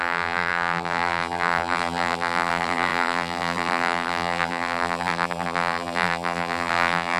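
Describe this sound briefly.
An R160 subway train passing through a station at speed without stopping.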